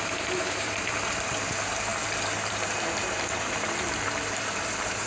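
Oil bubbling around a whole masala-marinated chicken that is deep-frying in a non-stick pan over a low flame: a steady, quiet bubbling with many small crackles.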